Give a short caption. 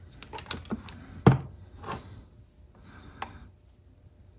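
Handling noises from loading a cap-and-ball revolver with black powder: rustling and clicks as a plastic powder bottle and a brass powder measure are handled, and powder is poured into a cylinder chamber. There are a few knocks on the wooden bench.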